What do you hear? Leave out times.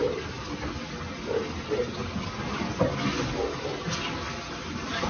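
Water running from a kitchen tap into a sink, with a few light knocks.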